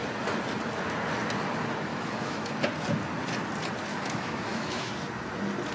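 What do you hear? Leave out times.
Light handling sounds of hands pressing dry craft moss onto a model house's eaves: soft rustles and small knocks.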